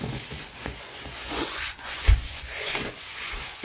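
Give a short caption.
Paper towel being rubbed and wiped across a hard floor to clean up a mess.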